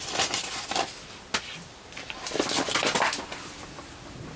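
Cards and papers being handled: a run of crinkly rustles and light clicks, busiest about two and a half seconds in.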